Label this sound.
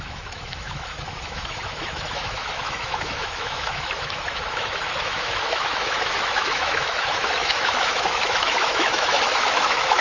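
water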